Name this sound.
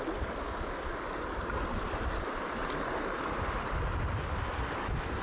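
wind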